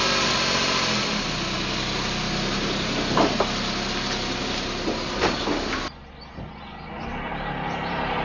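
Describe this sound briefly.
Kei truck engine running steadily at idle.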